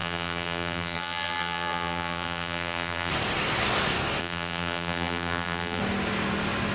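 KAI CC 206 diesel-electric locomotive sounding one short horn blast about a second in, as it pulls away at the head of a passenger train. Its diesel engine rumbles underneath and grows louder in the second half as the locomotive comes closer.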